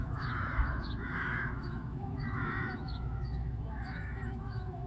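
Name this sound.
crow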